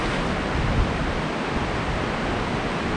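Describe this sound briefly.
Steady rushing of wind through the trees.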